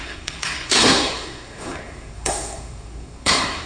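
Two linear actuators on a robotic bartender, switched through relays, starting and stopping in turn. There is a run of sharp clicks, each fading within half a second, about one a second, with the loudest about a second in.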